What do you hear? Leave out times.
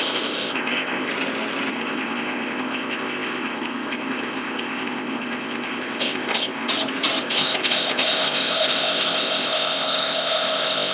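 Metal lathe taking a cut on a large metal hub with a carbide insert tool: steady whining tones from the running machine under a hiss of cutting.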